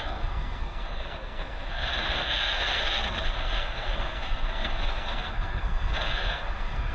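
Wind rushing over a GoPro microphone on a moving bicycle, with a steady low rumble, swelling in gusts about one and a half to two and a half seconds in and again near the end.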